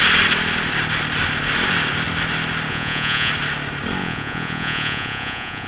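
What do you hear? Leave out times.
Wind rush over a helmet-mounted camera and a Yamaha YZ450F four-stroke single-cylinder engine running at road speed.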